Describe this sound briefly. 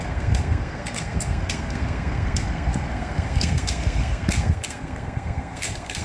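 Plastic Pyraminx puzzle being turned fast in the hands.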